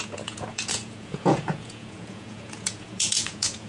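Small plastic and metal Beyblade parts clicking and tapping as they are handled and fitted together, with a quick flurry of clicks about three seconds in.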